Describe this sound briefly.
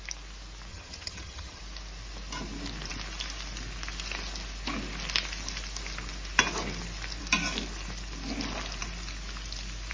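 Chicken pakora pieces deep-frying in hot oil in a metal kadai: steady sizzling and crackling, with sharper clicks and knocks as a slotted spoon stirs and lifts the pieces against the pan.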